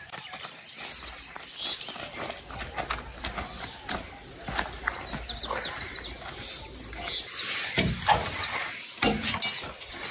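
Footsteps on dry dirt, then a series of sharp knocks and clunks from about seven and a half seconds in as a man climbs up onto the seat of a Swaraj 744 XT tractor.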